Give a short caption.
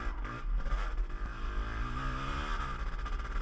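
Kawasaki 250 motocross bike engine revving up and down through the gears while riding a dirt trail, heard from a helmet camera with wind noise.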